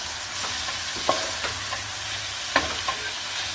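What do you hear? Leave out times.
Minced beef, onion, spring onions and dill sizzling in a stainless steel pot while a wooden spoon stirs them, with a few sharp clicks of the spoon against the pot.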